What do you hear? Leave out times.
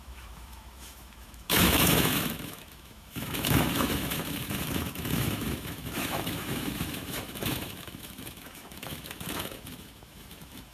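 Hollow plastic ball-pit balls clattering and rattling against each other as a Cardigan Welsh Corgi jumps into the pit and digs and pushes through them.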